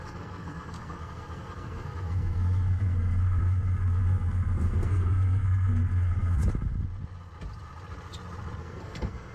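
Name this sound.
rumble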